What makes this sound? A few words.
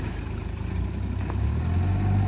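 backhoe loader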